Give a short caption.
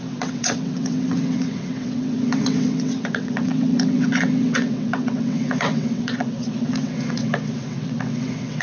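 Scattered small metal clicks and taps of a T-wrench turning a chainsaw's chain-tensioning screw and handling the chain and guide bar, over a faint low hum.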